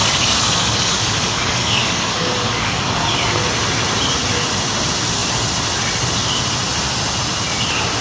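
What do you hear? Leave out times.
Outdoor ambience.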